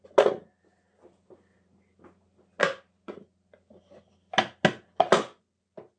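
Irregular wooden knocks and taps as walnut box panels are handled and pressed together to seat glued dovetail joints, with a quick cluster of louder knocks about four and a half seconds in.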